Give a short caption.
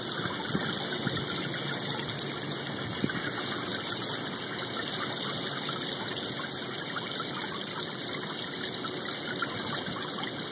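Steady running, trickling water in a koi pond.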